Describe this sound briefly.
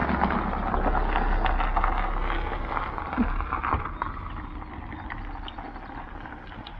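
Volkswagen estate car towing a Hobby caravan pulls away along a gravel lane: engine running low, with tyres on gravel and a few small clicks, fading as it drives off.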